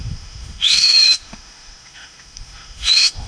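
Young Aseel chickens giving two short, shrill, high-pitched calls, one about half a second in and a shorter one near the end.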